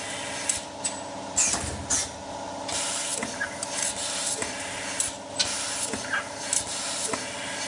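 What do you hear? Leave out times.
Automatic creasing-rule cutting machine running: a steady motor hum, with short hisses of compressed air and sharp clicks repeating all through as its pneumatic cutter chops the rule into pieces.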